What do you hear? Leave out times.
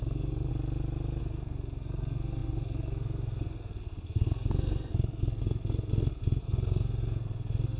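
ATV engine running steadily as the quad is ridden over a muddy, rocky trail.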